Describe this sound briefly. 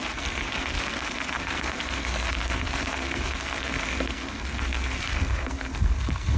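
Bicycle tyres rolling over a dirt and gravel trail: a steady crackling hiss with many small clicks, over a low rumble.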